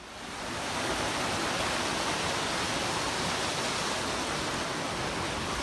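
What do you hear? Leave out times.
A rocky forest stream rushing under a footbridge.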